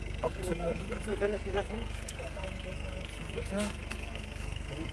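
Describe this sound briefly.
Steady mechanical hum like an idling engine, under people's voices that come at intervals.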